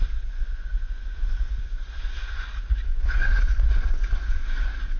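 Wind rumbling on the camera's microphone during a ski descent, with skis hissing over snow. The hiss swells in the turns a few seconds in.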